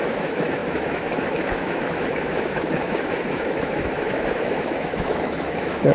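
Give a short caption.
Shallow water rushing fast through a narrow concrete irrigation channel: a steady, even rush of flowing water.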